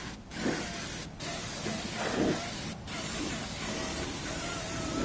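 Gravity-feed air spray gun hissing as it sprays blue paint into a corner of a steel body panel. The hiss breaks off briefly three times as the trigger is let go and pulled again.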